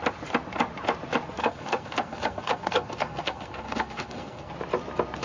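A rubber balloon patted repeatedly against the painted cement wall of a flower pot, making short light taps about four a second.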